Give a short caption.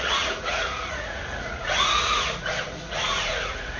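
Small electric motor and gear drive of an RC drift car whining in throttle bursts, rising in pitch as it speeds up, with a few short pauses where the throttle is let off.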